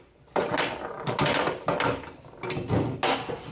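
A tabletop mini foosball game in play: an irregular run of sharp plastic clacks and knocks as the rods are spun and pushed and the players strike the ball, about ten in all.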